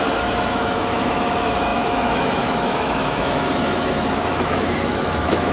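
Several robot vacuums, a Shark ION Robot and an iRobot Roomba among them, running together on a tile floor: a steady motor and suction whir with a thin, steady whine over it.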